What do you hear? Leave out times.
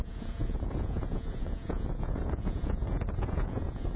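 Heavy wind buffeting the microphone over the low rumble of a ship under way, with seawater churning.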